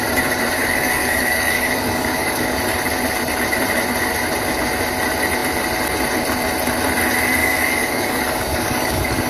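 Mini metal lathe running at a steady speed, its motor and drive giving an even hum and whine.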